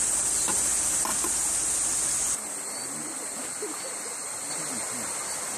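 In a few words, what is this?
insect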